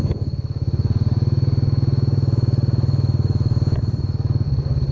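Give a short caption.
Motorcycle engine running steadily at low speed along a rough dirt track, its pulsing hum easing briefly a few times.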